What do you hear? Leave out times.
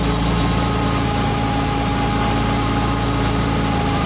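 Belt-driven wheat thresher running at working speed with steady whining tones, driven by a FIAT 640 tractor's diesel engine.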